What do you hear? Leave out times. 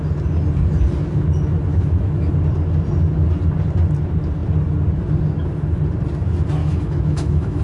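Steady low rumble inside a Schindler 7000 high-rise elevator car travelling upward at high speed.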